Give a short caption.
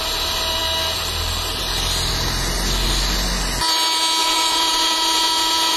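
Tivdio V-115 portable radio on medium wave giving out a steady hum and static laced with several fixed whining tones, the set's own strong internal noise, with no station coming through.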